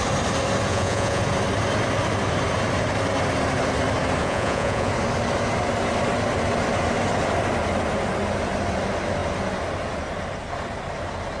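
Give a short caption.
2006 Mack CNH613 diesel truck tractor idling steadily.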